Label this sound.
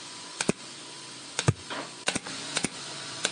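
nail gun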